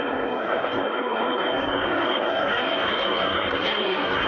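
Four-engine Boeing 707-type military jet flying low on approach with its gear down: a steady loud engine roar with a high whine on top.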